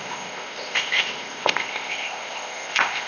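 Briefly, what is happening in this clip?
Stones knocking against one another as they are set down by hand: about eight sharp, scattered clacks. A thin, steady high insect drone runs behind them.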